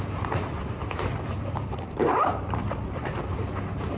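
Side zipper on an ankle boot pulled up in one quick zip about halfway through, after a few light knocks of handling the boot.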